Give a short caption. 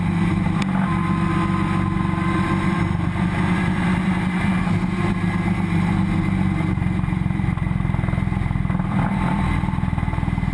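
Race car driven at speed, heard from a camera under the car by the left rear wheel: the engine note slowly rises and falls over steady road and wind noise.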